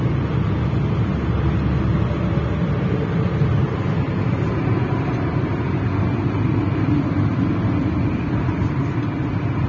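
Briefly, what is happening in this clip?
Steady engine and tyre rumble heard from inside a moving car's cabin, driving through a road tunnel.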